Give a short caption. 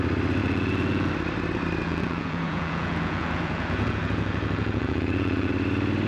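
Triumph Scrambler 1200 XC's 1200 cc parallel-twin engine riding through town, its revs repeatedly climbing and dropping back with steadier stretches between.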